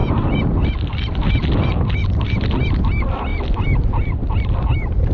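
A bird calling in a fast series of short, arched squealing notes, several a second, that stop about four and a half seconds in. Wind noise on the microphone runs underneath.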